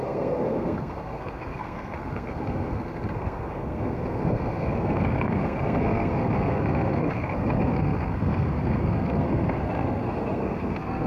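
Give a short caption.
Wind buffeting the microphone and the rough rumble of an Evolve electric longboard's all-terrain tyres rolling down a gravel road.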